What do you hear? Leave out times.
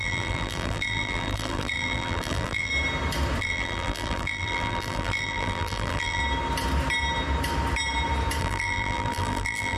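MRS diesel-electric locomotives hauling a cement train, with a deep engine rumble and a steady high whine.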